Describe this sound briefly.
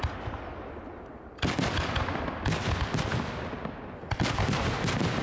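Aerial firework shells bursting in quick succession.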